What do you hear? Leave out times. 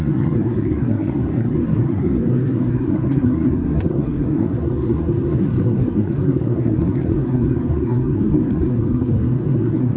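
Steady cabin noise of a Boeing 737 jet airliner in flight, heard from a window seat: an even low roar of engines and airflow with a faint steady hum above it.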